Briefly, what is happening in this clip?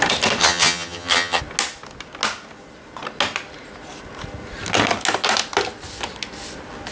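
Plastic snap clips of a Dell Latitude E6500 display bezel clicking into place as it is pressed around the screen. The clicks are sharp and come in several quick clusters, with pauses between them.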